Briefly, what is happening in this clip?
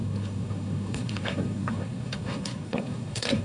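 Cat pawing at a plastic electric pet water fountain: irregular clicks and taps of paw and claws on the plastic lid and spout, with a few water splashes, over the steady low hum of the fountain's pump.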